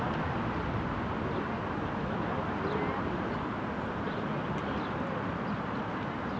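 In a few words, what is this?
outdoor ambience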